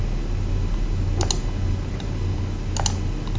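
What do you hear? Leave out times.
Computer mouse clicking: about ten irregular, sharp clicks, many coming as quick press-and-release pairs, over a faint steady low hum.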